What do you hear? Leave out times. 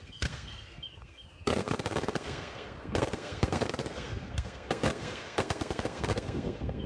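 Daytime ground-level firecracker battery (batteria sanseverese) going off: a dense, rapid crackle of bangs like machine-gun fire.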